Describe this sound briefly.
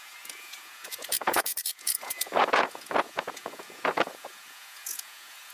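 Scattered taps, clicks and knocks of wooden boards and biscuits being handled during a glue-up, with a silicone brush working glue along the board edges.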